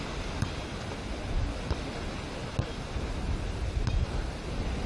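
Volleyball being struck by players' hands and forearms during a rally: five sharp slaps about a second apart, the loudest near the middle, over a steady hiss of wind and surf.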